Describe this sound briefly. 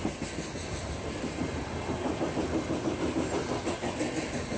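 Loaded coal hopper cars of a freight train rolling past: a steady, loud noise of steel wheels on the rails with a rhythmic clickety-clack.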